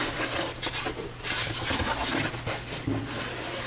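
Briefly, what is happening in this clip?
A cardboard template rubbing and scraping against a car's body panel as it is pushed and shifted into place by hand, with a few light taps. A steady low hum runs underneath.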